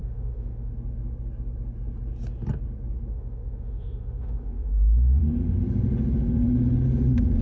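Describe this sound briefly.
Car engine and road noise heard from inside the cabin.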